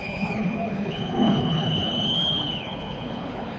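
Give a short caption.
Long, shrill whistles at a football match, just after a goal.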